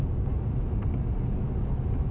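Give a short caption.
Car driving at highway speed, a steady low rumble of tyres on the road and the engine running, unchanging throughout.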